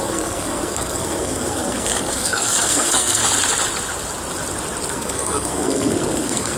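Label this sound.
geese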